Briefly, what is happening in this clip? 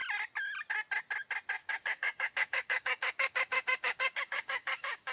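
Red junglefowl hen calling: a drawn-out opening note.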